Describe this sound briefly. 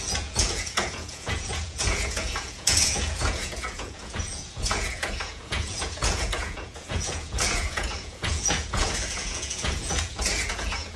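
Wooden floor loom being woven on at a steady pace: the shuttle thrown across the shed and the beater knocking each pick of weft into place, a repeating clatter of wooden knocks and thumps.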